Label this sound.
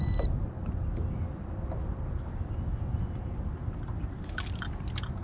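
boat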